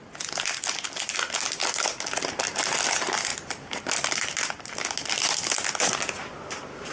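Foil wrapper of a Yu-Gi-Oh booster pack crinkling as hands work it open; the crackling dies down about five and a half seconds in.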